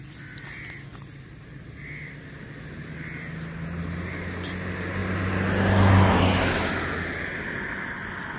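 A motor vehicle passing by: its engine hum grows louder, peaks about five and a half seconds in, then drops in pitch and fades away. Crows caw now and then, mostly in the first half.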